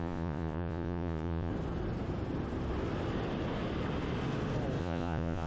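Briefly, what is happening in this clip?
Riding a motor scooter in busy city traffic: the scooter's engine runs steadily amid a continuous rumble of other motorbikes and cars on the road.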